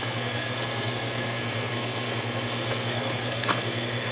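Steady low machine hum, with faint rustles and clicks of manual pages being turned in a ring binder, the loudest a short page-flip sound a little under four seconds in.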